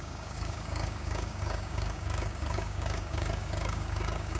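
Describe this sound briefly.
Sonalika DI 47 RX tractor's diesel engine running under load, pulling a fully loaded trolley through mud.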